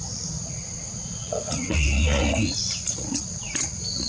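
Steady high-pitched drone of crickets or similar insects, with scattered sharp clicks and a brief muffled low rumble about two seconds in that is the loudest sound.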